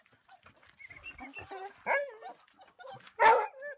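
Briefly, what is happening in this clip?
Beagles barking and yipping.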